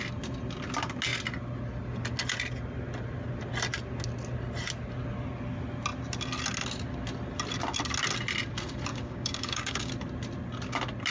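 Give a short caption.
Coins clinking one after another as they are fed into a soda vending machine's coin slot and drop through its coin mechanism, dozens of sharp clicks spread over the whole stretch, over a steady low hum.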